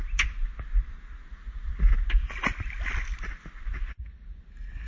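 Clicks and knocks of fishing pliers and hands handling a caught black bream over the side of a small boat. A short splash follows about two and a half seconds in as the fish goes back into the water.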